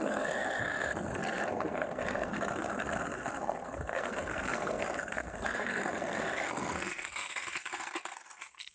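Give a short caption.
Loud, steady rattling roar of wheels rolling over rough, cracked asphalt.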